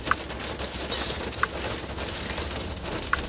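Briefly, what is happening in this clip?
Rain pattering on a car's metal roof, heard from inside the car.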